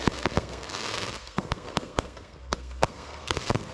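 Consumer fireworks going off overhead: a fast, irregular string of sharp bangs and crackling pops, with a spell of hissing about half a second in.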